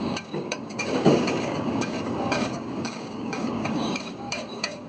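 Flat metal spatula scraping and knocking on a large steel tawa as a thick batch of pav bhaji is spread and turned, with the bhaji sizzling. The knocks and scrapes come irregularly, a few each second.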